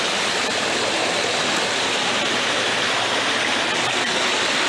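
River water rushing steadily, an even hiss with no break.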